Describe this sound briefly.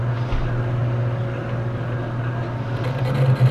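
Metal lathe turning the spray-welded coating on a motor shaft's bearing journal with a brazed carbide tool bit: a steady chattering drone of the cut, which the machinist puts down to too much radius ground on the tool's tip.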